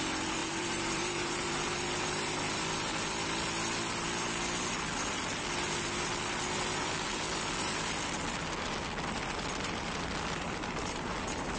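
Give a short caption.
Small motorcycle engine pulling under way.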